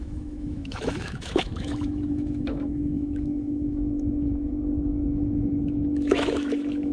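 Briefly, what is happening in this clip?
A hooked snook splashing and thrashing at the surface beside a small skiff.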